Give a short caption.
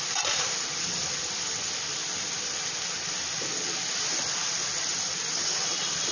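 Green jackfruit pieces sizzling in hot oil in a frying pan.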